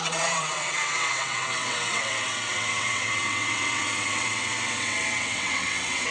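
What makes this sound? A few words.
angle grinder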